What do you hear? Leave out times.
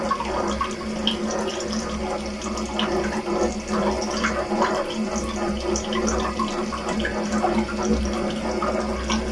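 Water running from a tap into a sink or bath: a steady hiss with many small splashes and drips.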